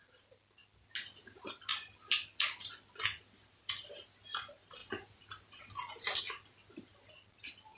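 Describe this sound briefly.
Fuchka (pani puri) being eaten: crisp puri shells dipped in tamarind water crunching and squishing, with wet chewing in scattered short bursts.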